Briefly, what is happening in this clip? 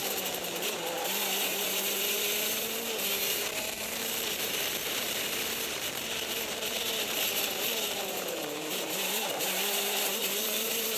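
Go-kart engine running hard on track.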